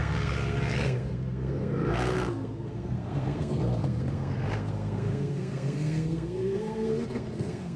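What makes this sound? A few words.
UTV engine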